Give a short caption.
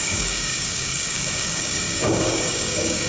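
Steady background hiss of the recording.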